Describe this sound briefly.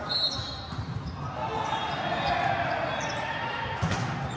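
Indoor volleyball play in a large, echoing gym: the ball is struck and hits the floor again and again, shoes squeak on the court, and players shout and call out.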